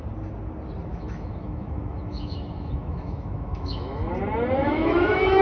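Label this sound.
siren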